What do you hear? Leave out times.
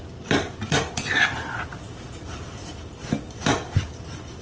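Metal spoon clinking and scraping against a glass mixing bowl while stirring a dry oat-and-flour crumble mixture: a handful of sharp, irregular clicks with a soft gritty scrape between them.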